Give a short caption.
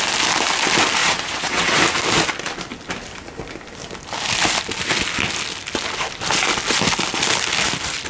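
Plastic courier mailer bag crinkling and rustling as it is cut open with scissors and pulled apart by hand.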